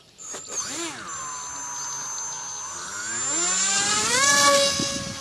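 Electric motor of a homemade foam RC jet model spinning up under throttle: a whine that rises briefly, holds, then climbs steeply in pitch and loudness about three and a half to four and a half seconds in and holds steady at high speed.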